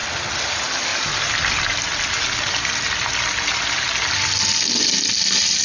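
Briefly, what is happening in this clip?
Koi fish (climbing perch) and an onion-tomato gravy sizzling in oil in non-stick pans: a steady low sizzle, which late on turns into a much louder, sharper hiss of fish frying in hot oil.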